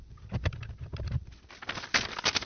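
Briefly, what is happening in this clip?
Metal parts of a knife-sharpening jig clicking, knocking and sliding as a chef's knife is clamped and the guide rod fitted.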